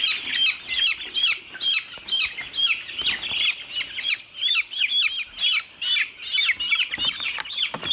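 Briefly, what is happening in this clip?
A flock of 11-day-old broiler chicks peeping nonstop.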